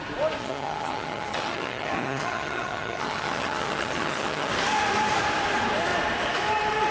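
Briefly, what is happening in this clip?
Bandy players' voices shouting and calling out across a reverberant indoor ice arena, with some held calls, over the scrape of skates and occasional sharp clacks of sticks and ball.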